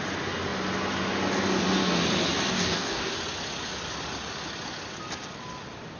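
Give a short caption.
City street traffic: cars passing on a busy road.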